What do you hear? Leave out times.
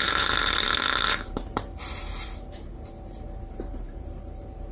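Hot C245 soldering tip sizzling in a cup of water, with the station heating at full power, about 200 watts.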